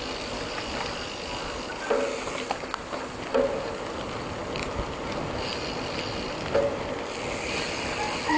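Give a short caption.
Mountain bike ride.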